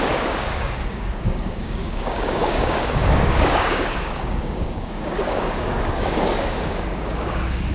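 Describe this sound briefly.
Sea waves washing on the shore with wind buffeting the microphone, a steady noise that swells and eases.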